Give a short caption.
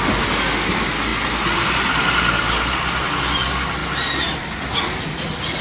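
Heavy diesel trucks passing one after another on a wet road: engines running and tyres hissing on the wet surface.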